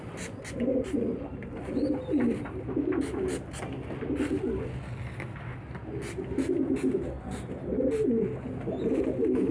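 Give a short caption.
Homing-pigeon squabs giving low cooing calls in many short, repeated bouts. Faint, sharp, short hisses of a hand spray bottle come in between the calls.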